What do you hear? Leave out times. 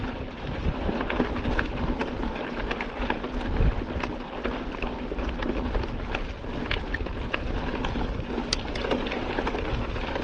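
Mountain bike riding over rough dirt and gravel: continuous tyre and wind noise with frequent short rattling clicks and knocks from the bike.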